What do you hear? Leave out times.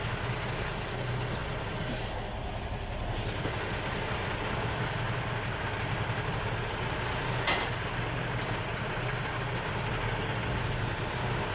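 Semi truck's diesel engine running steadily at low revs, heard from inside the cab.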